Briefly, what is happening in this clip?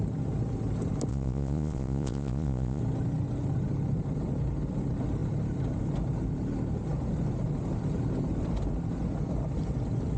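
A vehicle engine running steadily, a continuous low drone that holds the same note throughout.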